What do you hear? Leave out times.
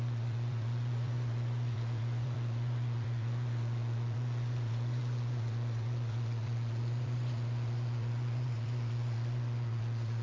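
Steady low hum with a few overtones from a hydroelectric dam, over the even rush of water churning out below the dam.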